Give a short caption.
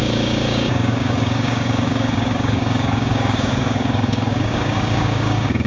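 Quad (ATV) engine running under way while riding.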